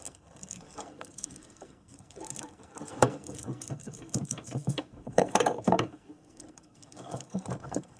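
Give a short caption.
A small screwdriver scraping and picking at the copper winding of a motorcycle ignition stator coil as the wire is unwound, with irregular clicks and scratches and the rustle of loose wire.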